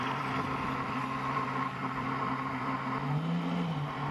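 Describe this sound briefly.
Electric boat motor running on a 4S battery and whining as the throttle changes.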